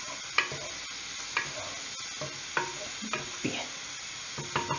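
Wooden spoon stirring thick tomato sauce in a terracotta cazuela, knocking and scraping against the clay pot about once a second, with a quicker run of knocks near the end, over a steady sizzling hiss.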